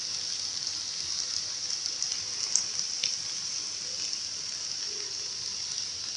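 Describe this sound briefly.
Scrambled eggs frying in margarine in a metal pan over low heat, with a quiet, steady, high sizzle.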